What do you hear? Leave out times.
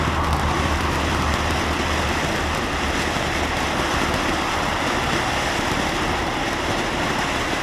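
Ground fountain firework spraying sparks: a steady, even hiss.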